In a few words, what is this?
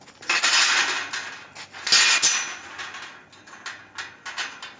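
steel bars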